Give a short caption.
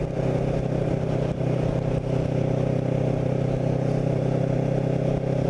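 Kawasaki Ninja 650R's parallel-twin engine running steadily at an even cruising speed, with wind rumble on the microphone.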